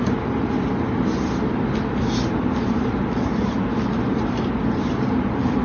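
Steady low room hum with a few faint, brief rustles of paper and thread being handled.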